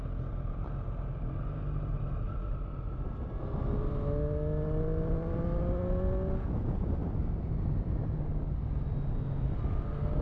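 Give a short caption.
Triumph Street Triple inline three-cylinder engine running on the move.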